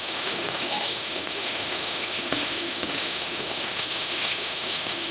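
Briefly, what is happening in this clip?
Pieces of katla fish frying in hot oil in a kadai: a steady sizzle that slowly grows quieter.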